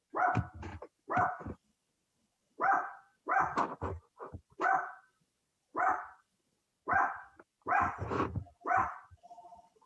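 A dog barking, about a dozen short barks at an irregular pace.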